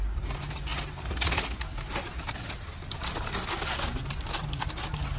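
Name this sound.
dry leaves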